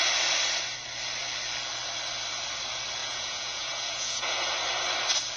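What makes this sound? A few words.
radio static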